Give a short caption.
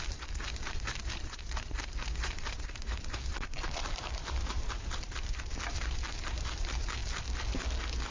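Rabbits chewing fresh grass leaves, a fast continuous crunching of many small clicks over a steady low rumble.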